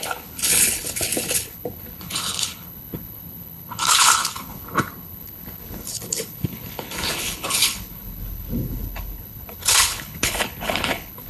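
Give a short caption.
Plastic toy-shaped containers being handled and shaken, pouring glitter and sequins onto a glass tray: irregular rattles, taps and clicks with quiet gaps between.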